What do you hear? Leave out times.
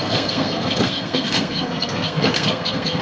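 Three-wheeled auto-rickshaw rattling and clattering over a brick-paved lane as it drives away, fading steadily, with sharp knocks and clicks from its body.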